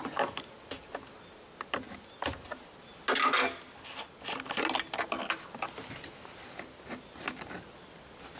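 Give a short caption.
Scattered clicks, knocks and clatters as a chainsaw is refilled from a plastic fuel canister on a metal tailgate: caps opened, the canister set down and the saw handled. The sounds come irregularly.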